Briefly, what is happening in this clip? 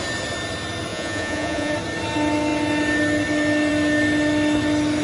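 CNC router running with its 250 m³/h vacuum hold-down pump: a steady machine drone with several held whining tones, one of them high-pitched, whose pitches shift a few times.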